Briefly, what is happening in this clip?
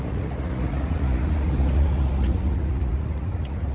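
Road traffic noise.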